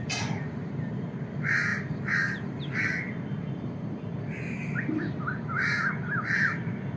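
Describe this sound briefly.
Crows cawing over and over, sometimes in quick runs, with thinner bird chirps among them and a steady low hum beneath.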